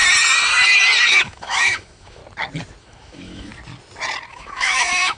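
A young tethered farm animal crying out against a rope it is not used to: one long, loud, harsh squeal, then a short cry about two seconds in and another near the end.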